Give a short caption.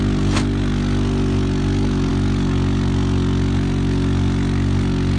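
Off-road vehicle's engine running under steady throttle while driving.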